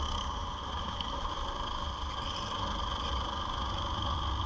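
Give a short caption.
Go-kart engine running at racing speed, heard through a camera mounted on the kart, its pitch rising and falling as the driver lifts off and accelerates through the corners.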